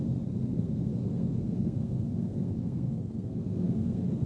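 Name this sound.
aircraft engine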